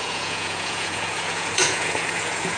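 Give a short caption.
Julienned carrots and ground meat frying with a steady soft sizzle in a pot, while a wooden spatula stirs and knocks against the pot.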